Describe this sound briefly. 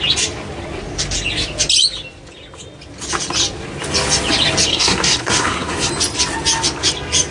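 Pet doves in a wire cage flapping their wings and scuffling in repeated short flurries as two of them fight, with a few short bird calls between the flurries.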